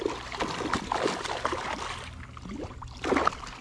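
Water splashing in irregular bursts as a hooked snook thrashes at the surface beside a small canoe, with the loudest splashes near the end.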